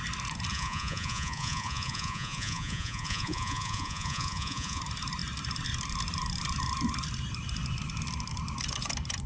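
Fishing reel cranked against a fish on a hard-bent rod: a wavering, siren-like whine, over a steady low rumble. A quick run of sharp clicks comes near the end.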